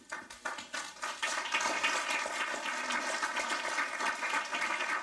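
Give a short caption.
Audience applauding.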